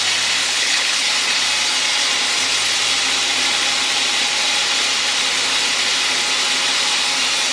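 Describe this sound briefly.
Band sawmill running steadily, its wide steel blade sawing through a teak log.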